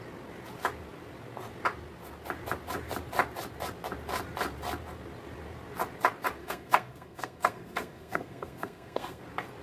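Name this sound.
knife chopping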